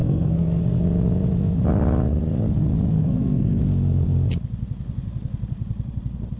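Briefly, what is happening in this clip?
A road vehicle's engine running close and loud, its pitch rising and falling as it revs.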